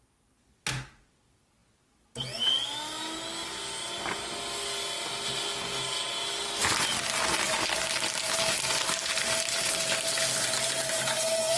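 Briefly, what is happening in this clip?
AmazonBasics 12-sheet cross-cut paper shredder's motor starting with a rising whine and running as it shreds a five-sheet stack.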